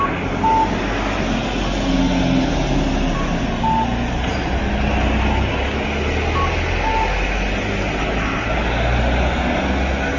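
Street traffic: motor vehicles running close by with a steady low rumble, and short high beeps now and then.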